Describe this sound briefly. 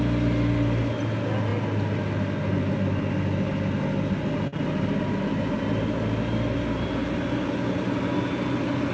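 Golf cart in motion: a steady hum that rises in pitch as it gets going, giving way to an even rushing noise of the ride.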